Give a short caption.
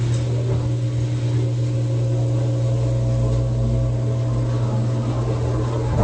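TCL TWF75-P60 front-load inverter washing machine tumbling a wet bedding load, with water rushing and sloshing in the drum over a steady low hum.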